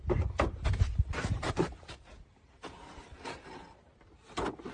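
Irregular knocks and scuffs as a long wooden pole is handled on snowy ground, busiest in the first two seconds.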